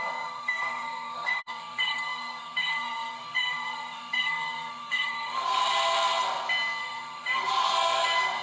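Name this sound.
model locomotive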